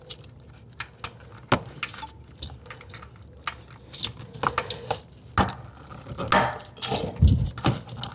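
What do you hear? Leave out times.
Hand tools loosening the top bolts of the secondary air switching valves: scattered sharp metal clicks and clinks.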